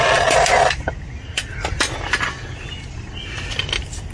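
Handheld mini torch flame hissing steadily as it heats a seized ball-joint pinch bolt, shut off about a second in. A few sharp clicks follow.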